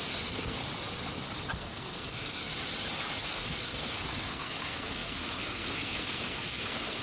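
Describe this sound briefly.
Water jetting from a garden hose into a shallow plastic tub: a steady hiss and rush of running water, with a few short knocks.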